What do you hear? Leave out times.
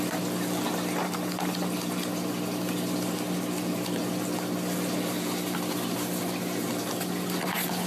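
Pages of a paperback guidebook being turned by hand: soft paper rustles and a few small crackles and clicks.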